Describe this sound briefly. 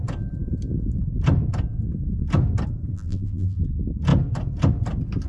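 Starter motor on the old GMC dump truck's 401 V6 engaged again and again against an engine that is stuck after years of sitting.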